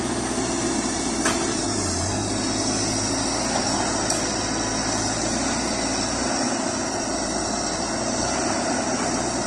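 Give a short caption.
Diesel engine of a tracked hydraulic excavator running steadily under work, its pitch shifting slightly as it digs.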